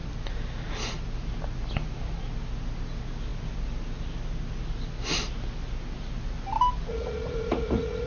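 Samsung Galaxy Gear smartwatch's speaker playing a call's ringback tone while the call dials: low background hum at first, then about seven seconds in a steady ring tone starts, quiet.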